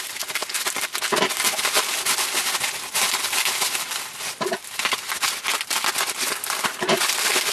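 Scissors cutting through bubble wrap, then the plastic wrap crinkling and crackling irregularly as hands pull it open.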